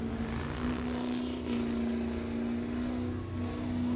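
Pickup truck engine revving hard and held at a steady high pitch, with a few slight dips, while the rear tyres spin in a smoky burnout.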